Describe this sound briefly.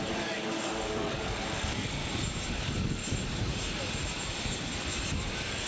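Steady aircraft engine noise on an airfield.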